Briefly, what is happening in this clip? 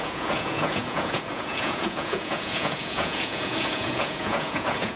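Steady clattering din of stator-production machinery, dense with small metallic clicks and knocks and a light hiss, with faint short tones now and then.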